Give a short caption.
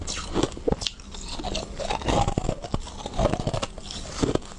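Close-miked biting and crunching into hard white balls, with chewing.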